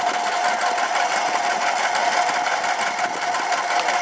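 1924 Wood Brothers grain thresher running, belt-driven from a tractor: a steady, fast mechanical clatter with a steady whine held over it.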